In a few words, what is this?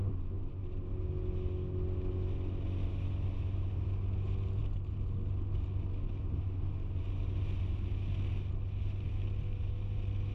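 car engine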